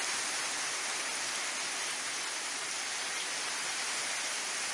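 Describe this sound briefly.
Steady rain falling on a grassy field and trees: a dense, even hiss that swells and eases a little.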